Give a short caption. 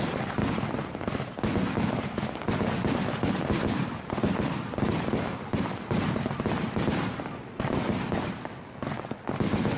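Aerial fireworks going off: a dense, irregular run of bangs and crackles with no pause.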